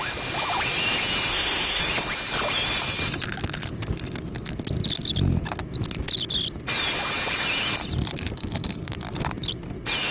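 Plunge router running in three short runs, each a high whine over a rushing noise, routing the depth of the inlay pockets through a template. The first run lasts about three and a half seconds, the other two about a second each, with clicks and knocks of handling in between.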